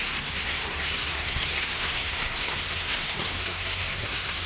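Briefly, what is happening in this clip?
Fountain jets splashing into a pool: a steady hiss of falling water, with a low rumble underneath and a few faint knocks.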